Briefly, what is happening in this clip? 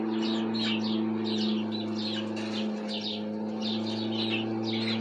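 Young chickens on the roost peeping: many short, high calls in quick succession throughout, over a steady low hum.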